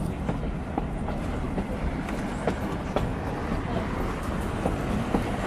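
Passenger train car rolling along the track, heard from on board: a steady low rumble with irregular clicks and knocks from the wheels and the car.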